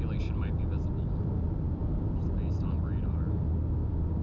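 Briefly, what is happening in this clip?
Steady low road and engine drone inside a moving car's cabin, with a man's voice talking over it for much of the time.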